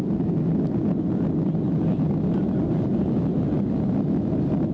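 Cabin noise of a Boeing 757-200 climbing out just after takeoff: its two Pratt & Whitney PW2037 engines at takeoff thrust and the rushing airflow, heard through the fuselage as a loud, steady, low-pitched noise.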